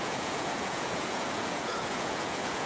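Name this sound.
rushing noise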